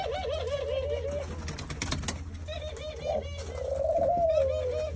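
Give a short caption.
Ringneck doves cooing, several birds overlapping in rolling, wavering coos.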